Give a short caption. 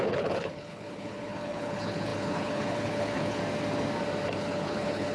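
2006 Chevrolet Silverado 1500 pickup running steadily as it is driven up onto ramps.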